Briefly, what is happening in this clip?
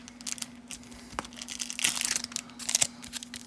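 Foil wrapper of a 1991 Leaf Studio baseball card pack crinkling and tearing as it is peeled open by hand.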